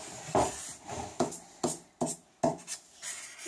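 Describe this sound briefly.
Felt-tip marker scribbling on paper on a hard table.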